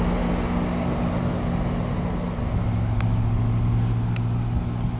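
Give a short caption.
2010 Janitrol 13 SEER heat pump outdoor unit running in cooling mode: a steady compressor hum over the rush of the condenser fan.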